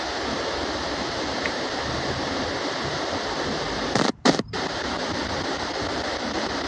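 Steady hiss of static from an S-Box ghost-box scanner sweeping in reverse. It drops out twice in quick succession a little under four and a half seconds in, and a short garbled voice-like snatch comes through near the end.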